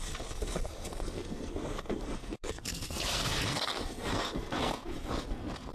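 Close-up crunching of freezer frost being bitten and chewed, a dense crackly, squeaky crunch made of many short bites, broken by two sudden brief dropouts.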